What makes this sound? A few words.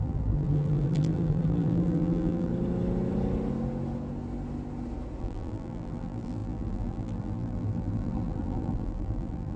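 car engine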